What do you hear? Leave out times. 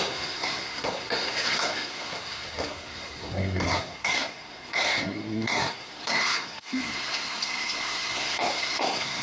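Stir-frying in a steel wok.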